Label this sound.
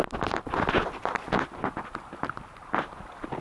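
water splashing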